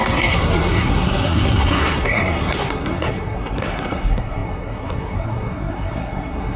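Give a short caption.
Hydraulic passenger elevator after a car button press.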